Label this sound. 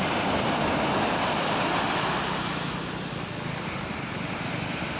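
ocean waves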